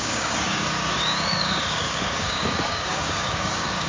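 1/10 electric RC touring cars racing past, their motors and gears giving a high whine that rises and falls as the throttle changes. A brief hiss comes near the start.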